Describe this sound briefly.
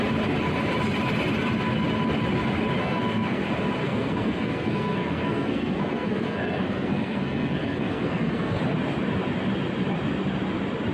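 Electric-locomotive-hauled express train arriving at a station platform at slow speed.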